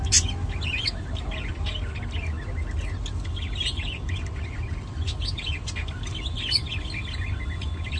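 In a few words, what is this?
budgerigar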